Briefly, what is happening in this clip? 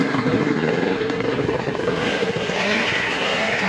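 Vintage two-stroke snowmobile engines running as the sleds ride past, their pitch rising and falling again and again as the throttle is opened and eased off.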